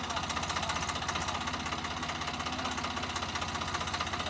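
Swaraj 744 FE tractor's three-cylinder diesel engine running steadily at low revs, with an even knocking pulse.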